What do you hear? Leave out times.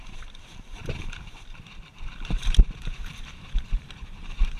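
Mountain bike descending a rough dirt trail: tyre rumble and wind on the microphone, broken by frequent sharp knocks and rattles as the bike hits bumps.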